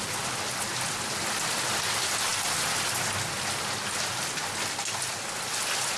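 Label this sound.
rain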